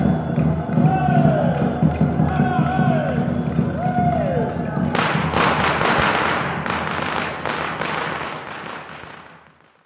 France, Prades, Year of the Tiger / L'année du Tigre - 2010 Year of the Tiger / L'année du Tigre
Happy New Year of the Tiger!